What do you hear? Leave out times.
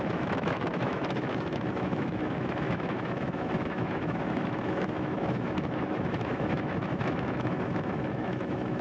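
Motorboat underway: a steady engine drone beneath the constant rush of wind buffeting the microphone.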